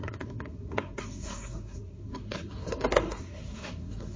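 Pages of a hardcover picture book being handled and turned: faint paper rustling and light clicks, with one sharper tick about a second in.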